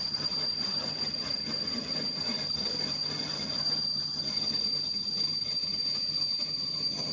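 Passenger train hauled by an EU07 electric locomotive rolling slowly alongside the platform, its wheels rumbling under a steady high-pitched squeal. The sound cuts off suddenly near the end.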